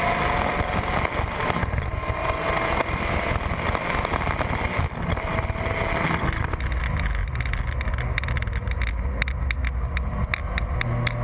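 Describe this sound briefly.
A 2004 Porsche 911 GT3 (996)'s 3.6-litre flat-six heard from inside the cabin at track speed, with wind and road noise.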